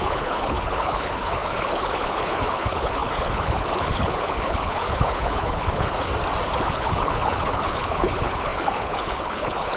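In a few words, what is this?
river rapids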